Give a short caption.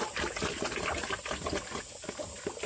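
Chickens clucking and chirping amid a dense patter of small clicks and taps, over a steady high-pitched hiss.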